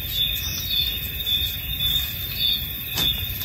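Crickets trilling steadily, a thin continuous high-pitched tone, with a few faint clicks.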